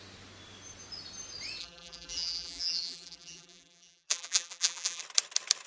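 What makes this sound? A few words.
typewriter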